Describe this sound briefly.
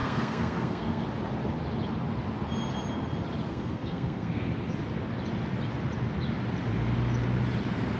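Steady city street traffic noise.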